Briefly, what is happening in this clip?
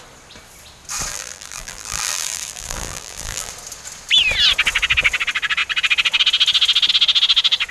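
Male common iora (cipoh) calling.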